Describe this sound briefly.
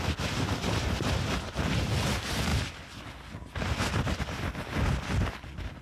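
A paper towel is rubbed hard across a wire grill grate to oil it, making a dense scratchy rasping over the wires. It comes in two bouts.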